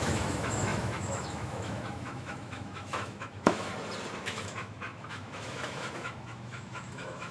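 A dog panting in a run of quick, short breaths. A single sharp click about halfway through is the loudest sound.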